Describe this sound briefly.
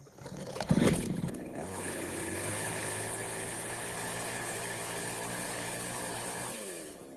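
Handling knocks and clicks on a chainsaw.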